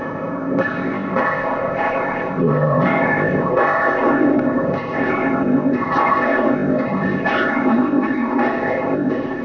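Church bells pealing: several bells struck in an overlapping sequence, their tones ringing on. The sound fades in at the start and fades out near the end.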